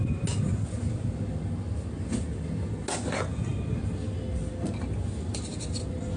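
A serving spoon clinking and scraping against a plate while rice is dished out: a few sharp clinks, the loudest about three seconds in, over soft scraping.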